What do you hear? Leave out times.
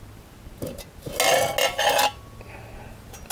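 A Foster's beer-can pot being lifted off a small can-type alcohol stove and handled.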